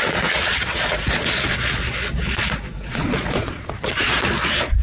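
Soft paper rustling and light taps as the pages, flaps and tucked card of a handmade paper junk journal are handled.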